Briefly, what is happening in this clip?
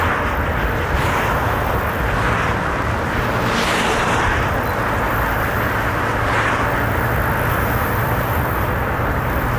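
A car driving at steady speed on the highway: continuous tyre and engine noise with a low, steady hum.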